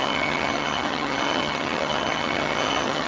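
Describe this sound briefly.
Fire engine's reversing alarm beeping repeatedly at an even pace over the truck's running engine.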